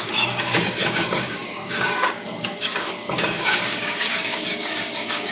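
A metal spoon stirring a sauce in a small saucepan, scraping and lightly clinking against the pan, with the strokes busiest in the first half.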